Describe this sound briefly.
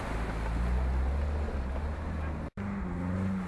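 Off-road 4x4 engines pulling through a muddy water crossing, with water and mud splashing around the wheels.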